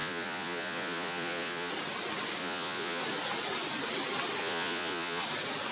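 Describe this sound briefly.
Steady outdoor background hiss in a forest canopy.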